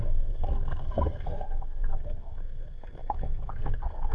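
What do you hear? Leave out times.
Water gurgling and rushing around a camera held underwater beneath a moving kayak's hull, heard through the camera housing as a steady low rumble with frequent short knocks and splashes.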